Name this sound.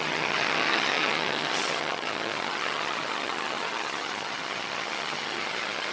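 traffic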